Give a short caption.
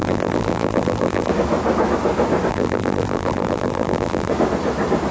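Diesel locomotive engine working hard as it pulls away, its beat fading slowly with distance.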